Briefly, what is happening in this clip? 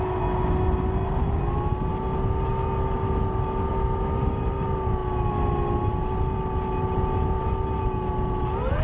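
Apprentice S 15e RC trainer plane's brushless electric motor and propeller running with a steady high tone, over wind rushing past the GoPro strapped under the plane.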